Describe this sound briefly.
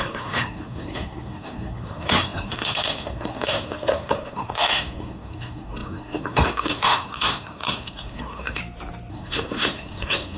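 Cooked crab shells being cracked and picked apart by hand.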